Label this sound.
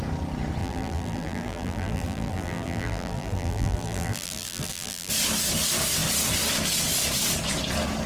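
scrubbing brush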